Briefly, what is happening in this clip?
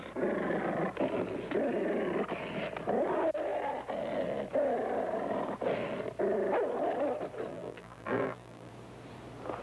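Two grizzly bears fighting, growling continuously in rough, uneven bursts.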